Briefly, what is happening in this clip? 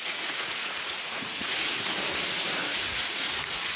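Steady rain-like hiss of water dripping and trickling inside a railway tunnel.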